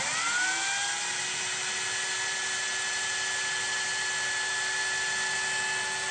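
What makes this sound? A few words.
chainsaw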